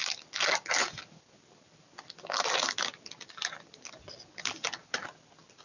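Foil wrapper of an O-Pee-Chee Platinum hockey card pack crinkling as it is torn open by hand, in a few short faint bursts: right at the start, about two and a half seconds in, and near five seconds.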